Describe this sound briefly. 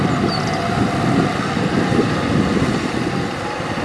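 Kubota M6040SU tractor's diesel engine running steadily as it drags a rotary cultivator through wet paddy mud.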